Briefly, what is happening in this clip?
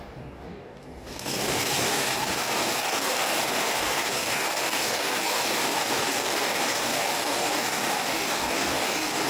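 ARER YHUT-48-1(90) sleeve braiding machine running.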